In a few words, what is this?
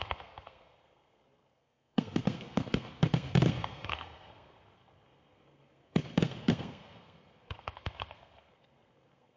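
fireworks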